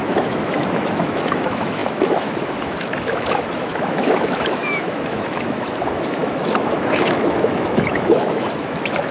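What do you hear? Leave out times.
Small waves lapping and splashing against a kayak's hull as it drifts.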